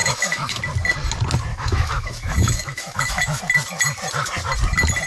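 A hunting dog panting hard close by, in quick, uneven breaths.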